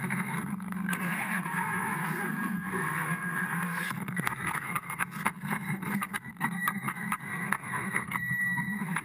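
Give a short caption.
Radio-controlled model's motor running steadily, heard up close from on board, with water churning as it drives through shallow lake water.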